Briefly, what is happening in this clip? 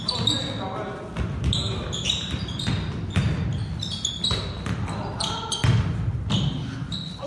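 Pickup basketball game on a hardwood court: the ball thuds as it is dribbled and bounced, sneakers give short high squeaks, and players' voices come and go.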